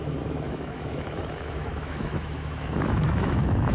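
Steady low vehicle and road noise, then a passing van that grows louder about two and a half seconds in and is loudest near the end.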